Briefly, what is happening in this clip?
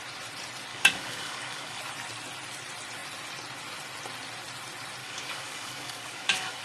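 Chicken curry sauce bubbling steadily in a wok while it is served out.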